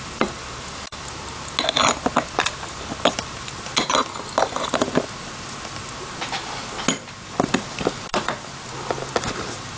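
Irregular metal clicks and clinks of an Elgin pocket watch being handled, its hinged crystal bezel swung open, with a few sharp louder snaps among them.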